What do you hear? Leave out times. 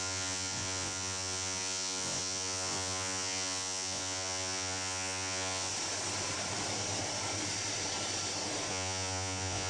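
Boeing 747-400 freighter's four jet engines at taxi power: a steady whine and hiss over a low rumble, with a thin whistling tone that slowly sinks a little in pitch.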